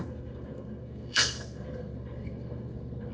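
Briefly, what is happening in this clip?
Hammer blows on a metal rod, driving a U-joint bearing cap out of a drive shaft yoke clamped in a vise. The sharp metallic strikes come in irregular groups, about a dozen in all, over a low steady hum.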